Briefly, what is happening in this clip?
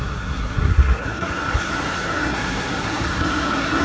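Steady mechanical hum with one high and one low tone, over low rumbling.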